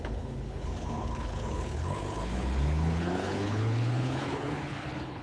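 Car engine running low and steady, then accelerating about one and a half seconds in, its note rising as a hiss grows, as the car pulls away.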